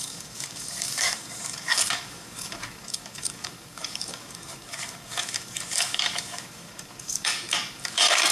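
Intermittent rustling and crinkling as thin gold craft wire is handled and laid along a measuring tape, with the loudest rustles near the end.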